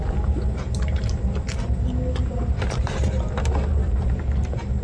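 Close chewing of a mouthful of soft sweet bread, with many small wet mouth clicks over a steady low rumble, and one sharper click just before the end.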